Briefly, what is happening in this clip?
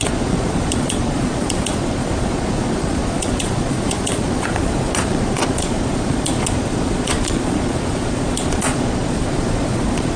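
Computer mouse clicking: short sharp clicks at irregular intervals, often in quick pairs, over a faint steady hum.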